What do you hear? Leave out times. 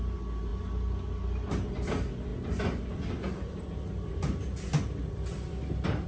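The bus's International Red Diamond 501 engine idles with a steady low rumble.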